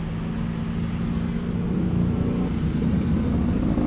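A motor vehicle's engine running, getting steadily louder.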